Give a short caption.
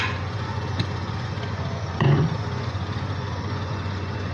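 A steady low hum.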